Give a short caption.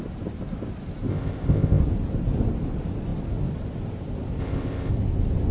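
Thunder rumbling low and continuously in a rainstorm.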